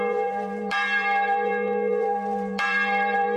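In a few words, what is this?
church bell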